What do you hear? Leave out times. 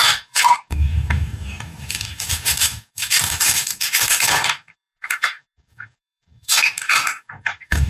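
Velcro-joined plastic toy fruits being cut with a plastic toy knife: the velcro rips as the halves pull apart, mixed with clicks and clatter of plastic pieces on plastic cutting boards. It comes in separate bursts.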